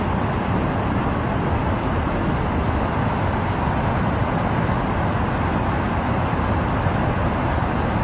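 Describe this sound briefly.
Water rushing over a stepped river weir in high flow, a steady even rush of noise.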